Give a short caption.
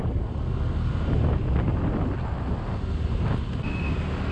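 Wind buffeting a helmet-mounted action camera's microphone over the steady running of a Yamaha Mio Gravis scooter's small single-cylinder engine and road noise, riding at about 40 km/h through town traffic.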